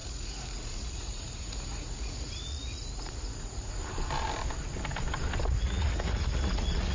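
Steady high-pitched insect drone, like crickets, with a few short chirps. About four seconds in, a low rumble with irregular knocks and rattles builds as a mountain bike rolls over rough trail.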